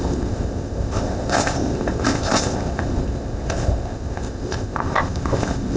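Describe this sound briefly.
Stopped chainsaw being filled from a fuel can: quiet handling noises.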